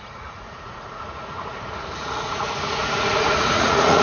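Trenitalia electric locomotive hauling a regional passenger train on approach, its rumble and rail noise growing steadily louder, with a steady whine over it.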